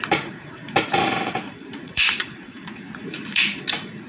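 Thin plastic shell of a Hugo Vapor Urus vape box mod being pried apart at its seam with a utility-knife blade: small clicks, a short scrape about a second in, and two sharp snaps about two and three and a half seconds in, the first the loudest.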